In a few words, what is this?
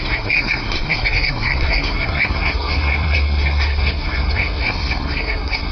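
duckling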